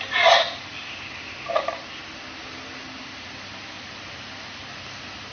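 Thick tahini poured slowly from a jar into a plastic mixing bowl: mostly quiet room tone, with two brief soft sounds about a half and one and a half seconds in.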